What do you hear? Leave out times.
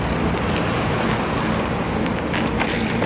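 A Surly Karate Monkey mountain bike being ridden: its large tyres rolling with a steady noise and wind on the microphone, with scattered light clicks.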